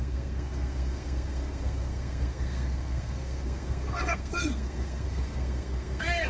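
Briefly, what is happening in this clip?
Semi truck's diesel engine idling, a steady low rumble.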